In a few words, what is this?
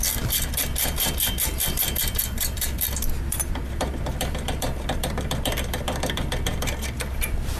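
ratchet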